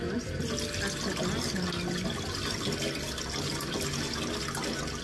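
Water running from a kitchen tap into a sink as raw pork slices are rinsed under it.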